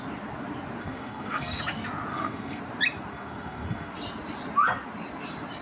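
A pet parrot giving a few short chirps and squawks, with two sharp rising calls about three and five seconds in, the second the loudest. Underneath runs a steady hiss with a thin high-pitched whine.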